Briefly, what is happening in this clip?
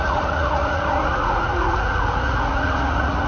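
Emergency vehicle siren: a fast yelp of quick rising and falling sweeps.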